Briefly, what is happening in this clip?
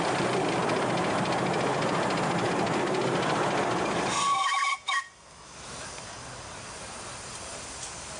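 Live-steam model of a South African Railways Class 15F locomotive hauling nine loaded passenger trolleys.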